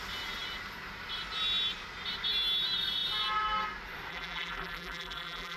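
Steady low background hum, with several short, high-pitched held tones sounding between about one and three and a half seconds in, the last one lower in pitch.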